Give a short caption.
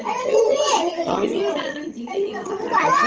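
Several children's voices chattering and talking over one another.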